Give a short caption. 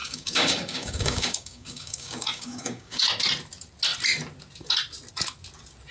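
Budgerigars eating millet from a plastic feed cup: irregular small clicks and taps of beaks husking seeds and knocking the cup, with a few louder bursts of wings flapping as birds shift on the perch.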